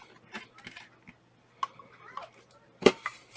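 Hands fitting a laptop's plastic memory cover back in place, with faint rustling and light clicks. Near the end come several sharp clicks and clatters as a screwdriver is set down in a plastic tray.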